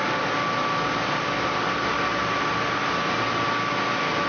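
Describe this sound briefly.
Stick (SMAW) arc welding with a 600 A welding rectifier: the electrode arc crackles and sizzles steadily.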